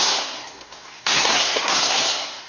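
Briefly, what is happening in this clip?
Handgun shots fired in quick pairs, about twenty in all, each shot cracking sharply and ringing out briefly, with short gaps between the strings.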